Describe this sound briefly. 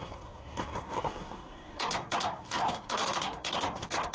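Gas blowback airsoft gun firing in rapid strings of sharp cracks.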